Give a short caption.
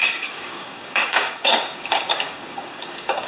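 Irregular light metallic clinks and ticks as a socket wrench is fitted onto a spark plug on a Honda lawn mower engine and worked to loosen it.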